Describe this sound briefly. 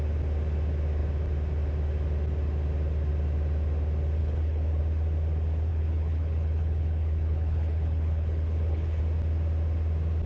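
Steady drone of a single-engine light aircraft's piston engine and propeller heard from inside the cockpit: a low, even hum that holds the same pitch and level throughout.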